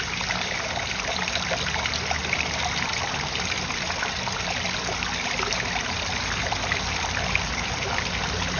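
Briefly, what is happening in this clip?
Small garden-pond waterfall trickling steadily into the pond.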